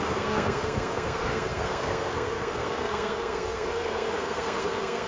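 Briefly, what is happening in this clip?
Honeybee colony buzzing around an opened hive with a brood frame lifted out: a steady, even hum at one pitch.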